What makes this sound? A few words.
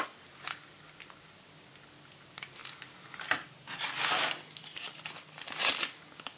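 plastic bag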